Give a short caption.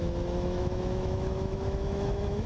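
Triumph Speed Four's 600 cc inline-four engine accelerating hard through the gears.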